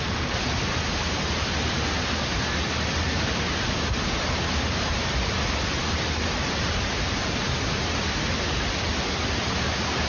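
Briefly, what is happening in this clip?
Steady, even rush of a rocky waterfall cascade heard from high above, with no rise or fall.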